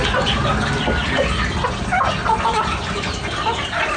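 A flock of native chickens clucking with short, scattered calls while they peck at their feed, with a louder burst of sound near the end.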